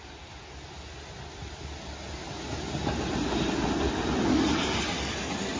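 Steam locomotive hauling passenger coaches approaching and passing close by, growing steadily louder and loudest about four and a half seconds in as it goes past.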